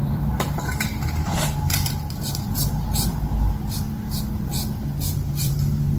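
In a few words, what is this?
spray can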